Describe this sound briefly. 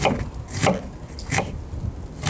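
Kitchen knife chopping an onion on a wooden cutting board.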